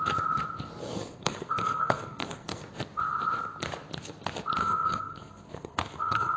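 A single even whistle-like note, repeated about every second and a half and lasting about half a second each time, with faint short clicks between the notes.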